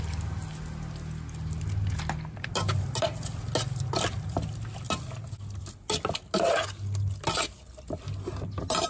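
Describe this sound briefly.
A spoon clinking and scraping against an aluminium pot while tossing sliced grilled meat with chili flakes.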